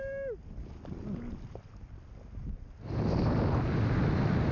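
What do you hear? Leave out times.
Wind and water rushing on a helmet camera's microphone as a skydiver lands and slides along a wet plastic slip-and-slide.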